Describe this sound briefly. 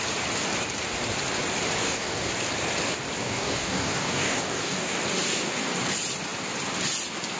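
Heavy tropical rain pouring down steadily.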